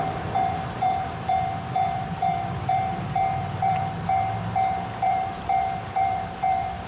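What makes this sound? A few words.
level crossing bell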